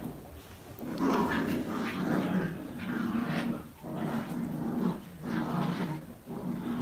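Lhasa Apso growling low, in a run of rough bursts about a second long with short breaks between them.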